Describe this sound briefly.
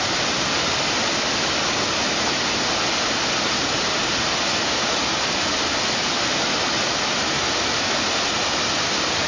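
A tiered waterfall with a 100 m drop, making a steady, even rush of falling water.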